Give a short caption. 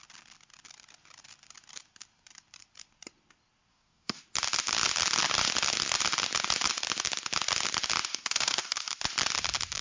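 Phantom Star Spangled Spectacular (H-239) ground fireworks fountain spraying with a hiss and scattered crackles.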